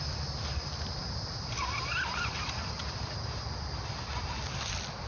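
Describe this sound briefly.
A person's footsteps crunching and brushing through grass and sandy ground while walking behind a dog, with a steady high insect drone underneath.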